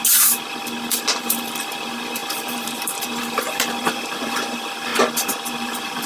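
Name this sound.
masking tape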